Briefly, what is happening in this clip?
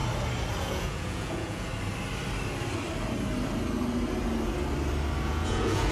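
Action-movie soundtrack played loud through a 7.2.6 Focal 300-series home-theater speaker system, heard in the room: a continuous heavy vehicle-like rumble.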